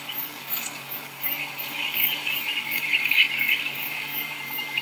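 Spectators' bells jangling steadily along the ski cross course, swelling a little in the middle.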